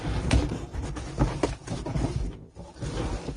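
Handling noise of packaged craft supplies: an uneven rustle of plastic packaging, with a sharp knock about half a second in and a few lighter clicks after it.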